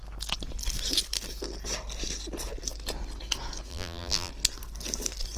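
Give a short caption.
A person biting and chewing roast duck close to the microphone, with many sharp, irregular crunches and wet chewing sounds.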